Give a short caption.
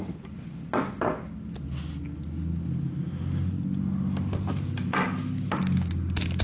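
Small steel parts of an Ithaca Model 37 shotgun's trigger group clicking and knocking as it is handled.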